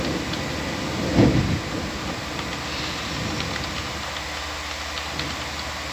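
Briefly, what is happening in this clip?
Steady electrical hum and hiss of control-room equipment.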